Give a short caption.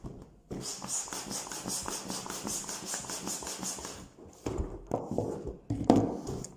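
Hand balloon pump inflating a 12-inch latex balloon: two runs of quick, even air strokes.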